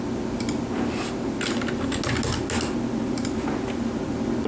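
A few faint computer-keyboard key presses, the Escape key among them, with clicks grouped around the middle and one more near the end, over quiet room tone.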